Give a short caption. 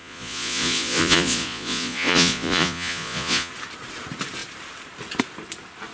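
Irregular knocks, clicks and rustling of people moving about and handling things in a small room.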